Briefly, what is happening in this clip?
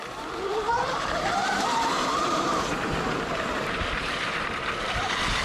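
Sur-Ron electric dirt bike being ridden: a thin, steady motor whine under loud rushing noise.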